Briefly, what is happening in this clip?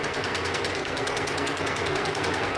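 A felting needle is stabbed rapidly and repeatedly through wool roving into a foam sponge, making a fast, even run of small punching clicks that eases briefly a couple of times.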